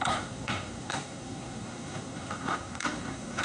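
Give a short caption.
Small screwdriver clicking and ticking against the screws and metal heat sink on an iMac logic board as the screws are worked loose: irregular sharp clicks, some in quick clusters.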